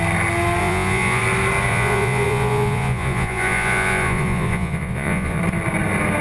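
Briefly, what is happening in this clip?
Sportbike engine at race pace, heard from the bike itself.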